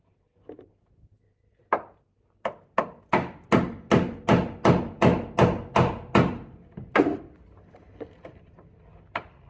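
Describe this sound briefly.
Hammer striking a metal tool held against the car's strut tower: a few light taps.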